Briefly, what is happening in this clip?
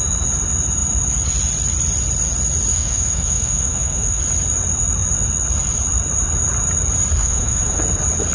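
Crickets trilling in one steady, unbroken high-pitched note, with a low rumble underneath.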